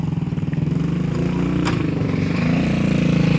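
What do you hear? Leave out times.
A vehicle engine running steadily, slowly growing louder.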